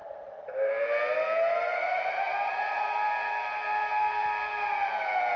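Delta civil-defence siren sounding the Austrian 'Alarm' signal, a rising and falling wail that means danger and seek shelter. Its tone is low at first, cuts in louder about half a second in and rises, holds high for a couple of seconds, then begins to fall near the end.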